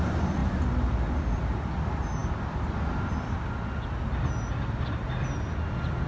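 Diesel engine of a 2005 Peterbilt 357 dump truck idling steadily, a low, even rumble.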